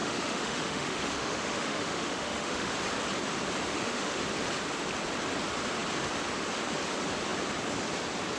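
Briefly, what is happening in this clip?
Steady rushing of river current, an even hiss of flowing water with no change in level.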